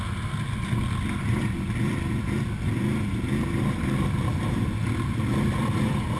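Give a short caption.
ATV engines running at low revs, with revs rising and falling a few times as a quad bogged in a water-filled mud hole is worked.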